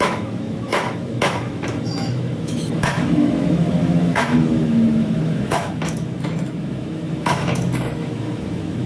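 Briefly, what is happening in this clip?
Hammer blows on a chisel cutting an opening through thin steel sheet, each a sharp metallic strike with a short ring.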